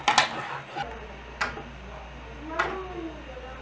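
Light clicks and knocks of 3D-printed plastic molds being pried off a 3D printer bed with a metal scraper and handled, about one sharp tap a second.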